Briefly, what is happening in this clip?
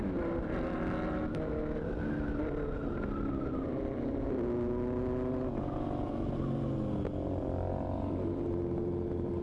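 Kawasaki Z900's inline-four heard from the rider's seat.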